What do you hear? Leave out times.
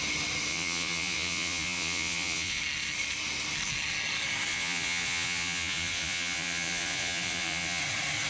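Large sawmill band saw running and ripping a timber plank lengthwise.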